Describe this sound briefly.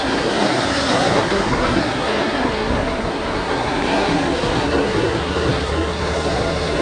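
Waves breaking and washing up the shore in a steady rush, with wind buffeting the microphone.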